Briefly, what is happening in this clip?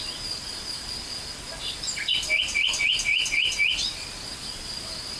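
Birds singing: scattered bursts of quick repeated chirps and short trills from several birds, over a steady high insect drone.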